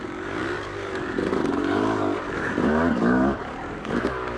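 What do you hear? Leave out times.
Yamaha YZ250's single-cylinder two-stroke engine, modified for bottom-end power, running under load with its pitch rising and falling as the throttle is rolled on and off.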